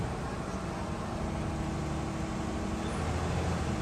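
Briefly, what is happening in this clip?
Old bus's diesel engine pulling under load, heard from inside the cabin, with a loud exhaust note that grows louder.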